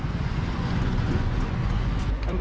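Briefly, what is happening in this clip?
A motor vehicle engine running at idle close by, with light clicks from handling metal parts and brief snatches of background voices.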